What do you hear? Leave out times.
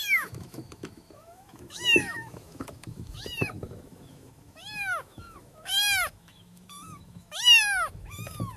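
Kitten meowing over and over.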